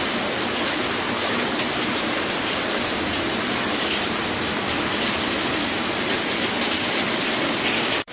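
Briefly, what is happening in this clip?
Heavy rain pouring down, with water running off a roof edge and splashing into standing water.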